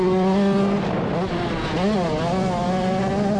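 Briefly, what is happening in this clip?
Yamaha YZ125 single-cylinder two-stroke dirt bike engine revving hard under acceleration.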